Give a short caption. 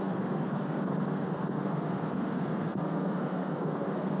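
Steady hiss of an old 1940s film soundtrack with no narration, broken by three faint clicks: the surface noise of the worn sound track.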